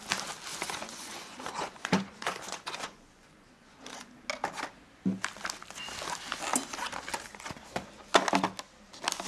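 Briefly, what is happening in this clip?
Plastic shipping mailer bag crinkling and rustling in irregular bursts as it is opened by hand and boxed earphones are pulled out of it.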